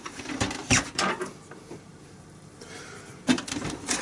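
Hands and a screwdriver clicking and knocking against the plastic casing of an Epson EcoTank inkjet printer: a few sharp clicks in the first second or so, a quieter stretch, then another knock near the end.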